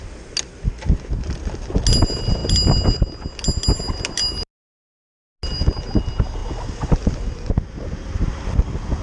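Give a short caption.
Wind on the microphone and traffic noise from a bicycle ridden through city traffic.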